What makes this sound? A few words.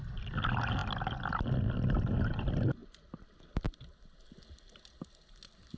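underwater water noise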